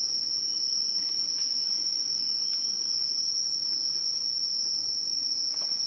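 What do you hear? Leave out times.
Insects shrilling in one steady, unbroken high-pitched drone, with a few faint ticks now and then.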